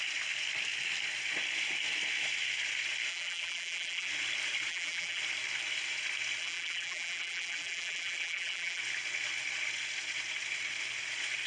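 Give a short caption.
Cheese-filled masa enchiladas potosinas shallow-frying in olive oil in a frying pan, a steady sizzle.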